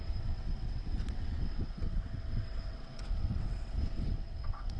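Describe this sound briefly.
Fishing boat noise: a loud, steady low rumble with irregular knocks and thumps, and a faint steady high whine above it.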